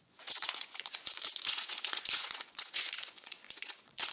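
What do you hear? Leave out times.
Foil wrapper of a Pokémon trading card booster pack crinkling and tearing as it is handled and ripped open.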